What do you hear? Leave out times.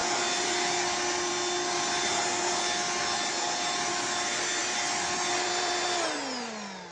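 Dirt Devil Ultra handheld vacuum cleaner running with a steady whine.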